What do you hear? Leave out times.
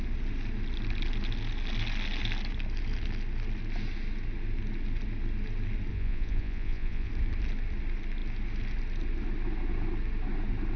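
Automatic car wash running over the car, heard from inside it: rotating brushes and water spray make a steady rushing wash.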